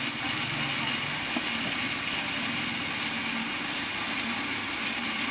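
A small motor running steadily with an even hum.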